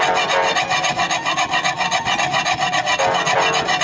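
Knife blade scoring a disc of shaobing dough on a board: a fast, even run of rasping strokes, several a second, as the pattern is cut around the edge.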